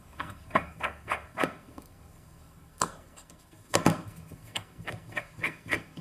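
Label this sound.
screwdriver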